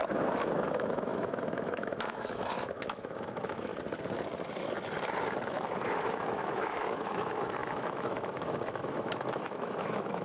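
Skateboard wheels rolling loud and steady over interlocking brick paving, with scattered sharp clacks from the board.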